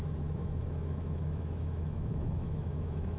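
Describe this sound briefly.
Steady low rumble of a car driving along at an even speed, heard inside the cabin: road and engine noise.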